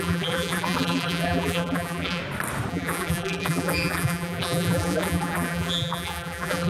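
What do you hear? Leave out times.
Table tennis balls clicking off bats and tables from several matches in a sports hall, in an irregular patter of short, sharp pings, with players' voices in the background.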